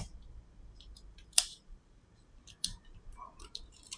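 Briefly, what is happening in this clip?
Small metal tools clicking and tapping on the metal parts of an iPhone SE display assembly during disassembly, in scattered sharp ticks.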